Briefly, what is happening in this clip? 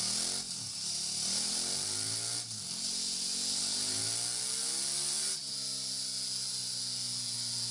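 KTM 1290 Super Duke GT's V-twin engine revving through a MIVV Suono slip-on exhaust, with a steady high hiss over it. It gives several quick throttle blips.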